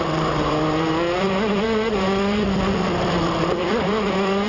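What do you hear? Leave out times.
KZ2 kart's 125cc two-stroke shifter engine, heard on board at racing speed. Its pitch climbs and drops again and again as the kart accelerates down the straights and brakes and shifts for the corners.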